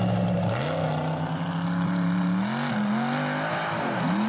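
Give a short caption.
Mud truck engine running steadily.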